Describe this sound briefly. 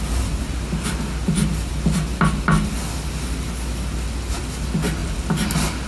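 Black wax crayon writing on paper: faint, short scratchy strokes in small clusters with pauses between them, and a few sharper ticks, as small Chinese characters for grass are written one after another.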